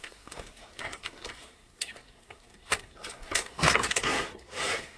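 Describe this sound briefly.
A folding rack of wooden slats on a black metal scissor frame being collapsed: the slats clack together and the frame joints click.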